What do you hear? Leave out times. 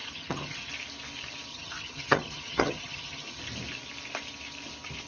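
Kitchen background: a steady frying hiss with about half a dozen sharp knocks scattered through it.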